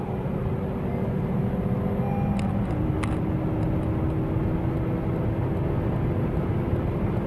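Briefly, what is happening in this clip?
In-cabin sound of cars accelerating hard from 100 toward 180 km/h.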